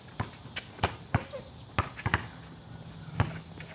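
A basketball being dribbled on a hard outdoor court: a string of sharp bounces at an uneven pace, about eight in four seconds.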